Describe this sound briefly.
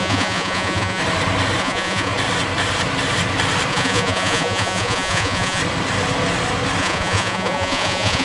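CO2 laser cutter running with a steady machine hum.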